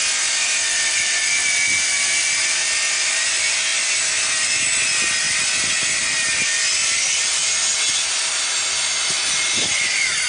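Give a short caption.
Plunge-cut track saw on an aluminium guide rail, run through its dust-extractor hose.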